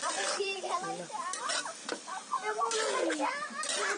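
Metal spatula scraping and tossing chopped pumpkin leaves in a metal cooking pot while they stir-fry: about four separate scraping strokes.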